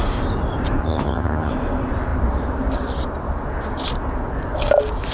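Outdoor garden ambience: a steady low background rumble with faint, short high-pitched sounds scattered through it, and one louder short sound about four and a half seconds in.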